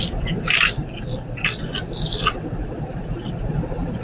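A few short clicks and crinkles from small plastic parts being handled as a syrup dispenser pump is fitted together. The sharpest click comes about a second in.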